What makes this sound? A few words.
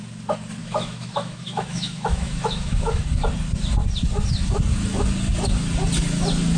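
chicken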